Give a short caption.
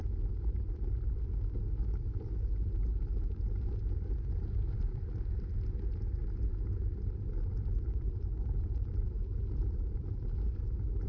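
Wind noise on the microphone of a camera carried on a moving bicycle: a steady, unbroken low rumble.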